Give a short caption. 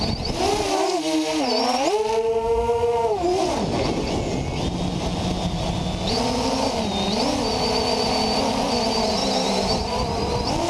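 FPV quadcopter's electric motors and propellers whining, picked up by the camera mounted on the quad itself.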